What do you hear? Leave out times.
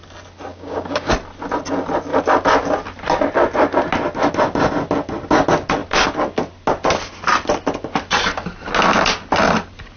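Hands handling packaging and a foam RC airplane wing.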